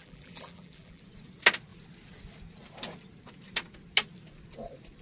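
A few short, sharp clicks and knocks, the loudest about one and a half seconds in and three more in the second half, over a faint steady low hum.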